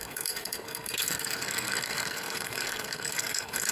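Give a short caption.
Socket ratchet wrench clicking in irregular runs as a bolt is run down into its nut, fastening a steel impeller-kit paddle to a snow blower's impeller.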